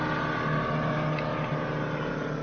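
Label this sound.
boat engine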